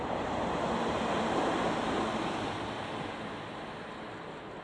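FruiTea Fukushima, a two-car electric train, passing close by on the rails and running away. The rumble of its wheels on the track swells to its loudest about one and a half seconds in, then fades steadily as the train recedes.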